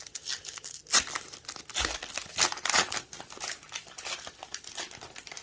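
A trading-card pack wrapper being torn open and crinkled by hand: an irregular run of crackling and rustling.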